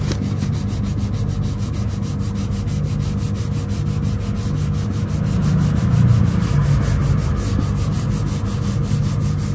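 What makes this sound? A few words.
crayon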